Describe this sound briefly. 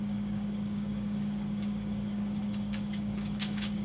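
A steady low mechanical hum.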